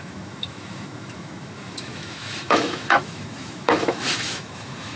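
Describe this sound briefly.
Kitchen items being handled while preparing a raw chicken: a few light clinks.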